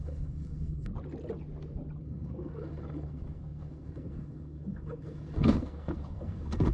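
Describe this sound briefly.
Small boat's two-stroke outboard motor running at a steady low idle.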